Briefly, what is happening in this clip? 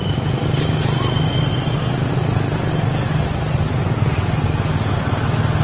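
Insects droning in a high, steady, unbroken tone over a low steady hum.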